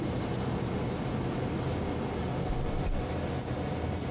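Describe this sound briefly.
Marker writing on a whiteboard: faint, short scratchy strokes in quick runs, with pauses between words.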